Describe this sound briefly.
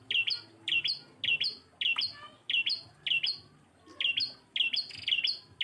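Prenjak klawu singing a single repeated call type.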